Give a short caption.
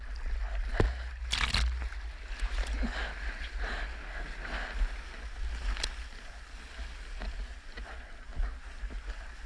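Water rushing and spraying along a single-fin longboard as it rides a wave, with a deep rumble of wind and water on the action camera's microphone.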